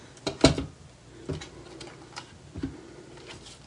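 Cardstock and a paper trimmer being handled and set down on a craft table: a few scattered light knocks and rustles, the sharpest about half a second in.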